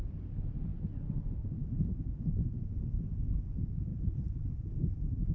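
Wind buffeting the microphone of a camera on a parasail's tow bar, an uneven low rumble that gusts up and down.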